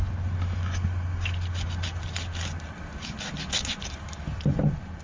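Fillet knife scraping and cutting through a rainbow trout on a wooden cutting board, in short scrapes and light knocks, with a firmer knock a little past halfway. A steady low hum underneath stops about halfway through.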